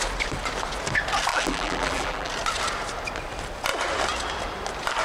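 Badminton rally: rackets striking the shuttlecock in sharp cracks every second or so, the loudest about three and a half seconds in, with shoes squeaking on the court between shots.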